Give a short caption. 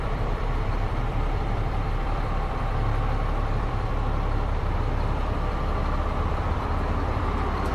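Caterpillar C7 diesel engine of a Sterling L8500 truck idling steadily, heard from inside the cab.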